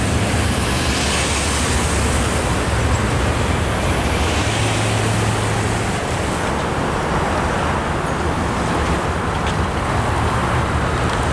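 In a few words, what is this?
traffic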